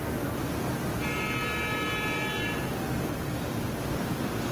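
Steady background street noise with a single held vehicle horn toot starting about a second in and lasting about a second and a half.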